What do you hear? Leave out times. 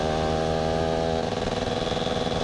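Motorcycle engine running at fairly steady revs while riding.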